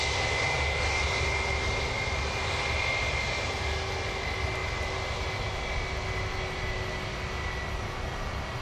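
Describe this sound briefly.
Airbus A320-200 twin jet engines running at low power as the airliner rolls slowly past on the ground.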